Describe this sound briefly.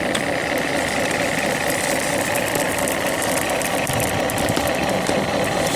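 Flames burning from model oil barrels, with a few sharp crackles and pops.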